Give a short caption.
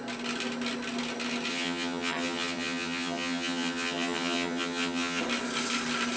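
Bandsaw running under load: a steady motor hum beneath a rough, continuous cutting noise.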